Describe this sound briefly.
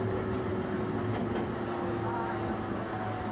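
Meitetsu electric train heard from inside at the front, running with steady rolling noise and a thin motor whine that slowly falls in pitch.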